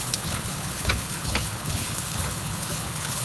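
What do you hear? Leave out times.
Fried rice with beef and vegetables sizzling in a hot stainless steel pan while a spatula stirs it, with scattered scrapes and clicks of the spatula against the metal through a steady frying hiss.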